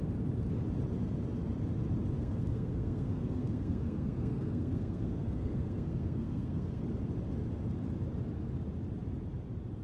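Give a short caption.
Cabin noise of a Boeing 737-800 rolling out on the runway after landing.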